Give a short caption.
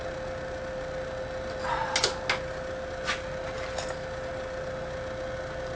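Small sharp clicks and taps of a screwdriver on a screw and a small plastic box as a crooked mounting screw is worked straight.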